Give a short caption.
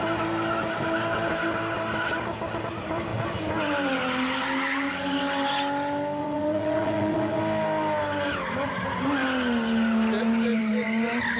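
BMW E30 spinning: engine held high in the revs, its pitch sagging and climbing several times as the throttle is worked, over the steady squeal of the rear tyres spinning on tarmac.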